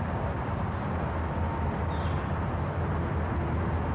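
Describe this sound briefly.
Outdoor ambience: a low steady rumble under a continuous high-pitched insect buzz.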